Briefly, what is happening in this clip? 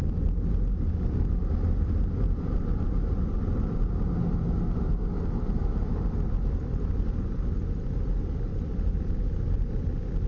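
Steady low road and engine rumble heard inside a moving vehicle's cabin while it drives along a highway, with a faint steady high-pitched whine above it.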